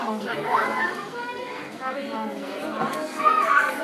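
Overlapping chatter of children and adults, with no single voice clear. Near the end a child's high, wavering voice rises above the rest.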